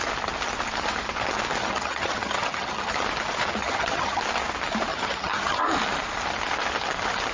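Light rain falling on the platform's wet deck, an even patter full of small drop ticks. A sharp knock comes about five and a half seconds in, followed at once by a brief short sound.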